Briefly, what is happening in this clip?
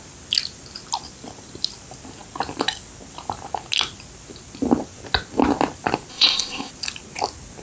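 Close-up mouth sounds of a person biting and chewing soaked chunks of grey edible clay: irregular crunches and short clicks.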